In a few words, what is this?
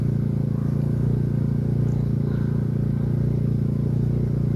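engine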